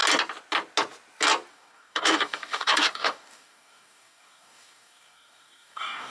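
Hand wrench tightening the mounting bolt of a hood lift support at the hood hinge: about six short metallic ratcheting strokes over the first three seconds, then quiet.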